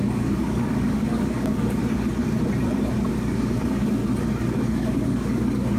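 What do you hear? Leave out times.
Steady low hum with a water-like hiss from aquarium equipment running, such as the tank's filtration or aeration, unchanging throughout.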